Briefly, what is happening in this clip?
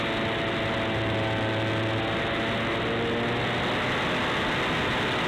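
A model aerobatic airplane's motor and propeller running in flight, heard through heavy wind rush on a wing-mounted camera's microphone. The whine's pitch sweeps up and down gently as the throttle changes.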